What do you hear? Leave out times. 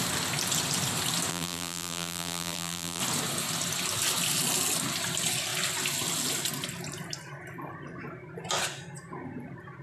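Water from a kitchen tap running onto hands and into a stainless steel sink.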